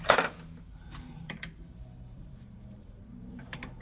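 Steel combination spanner clanking against the steering tie-rod nut: one sharp clank just after the start, then a few faint light taps, over a low steady hum.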